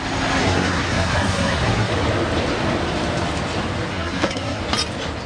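Steady engine and road noise of a passing motor vehicle, with two knocks of a cleaver on a wooden chopping block near the end.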